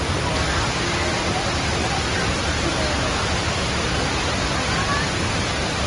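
The Rain Vortex, an indoor waterfall, pours from the dome's oculus with a steady, even rush of falling water. Faint crowd voices sit underneath.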